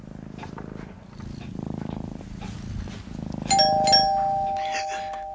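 A sleeping cat purring in slow, soft swells, then a two-note doorbell chime, ding-dong, about three and a half seconds in, its tones ringing on.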